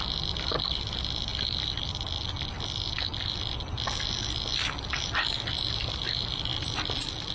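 Irregular crunching footsteps on gravel over a steady, high-pitched chirring chorus, with a low rumble underneath.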